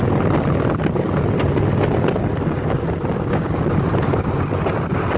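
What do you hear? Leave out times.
Motorcycle engine running at a steady speed, with wind noise on the microphone.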